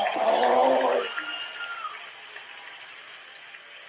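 A person's loud wordless exclamation at the start, lasting about a second, then fading to a low background.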